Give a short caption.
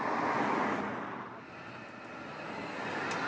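The Audi A7 h-tron, a fuel-cell electric car driven by electric motors, passing by with mostly tyre and wind noise.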